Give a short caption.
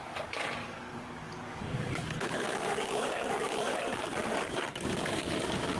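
Skateboard on concrete: wheels rolling and the board scraping, with sharp clacks of the board hitting the ground.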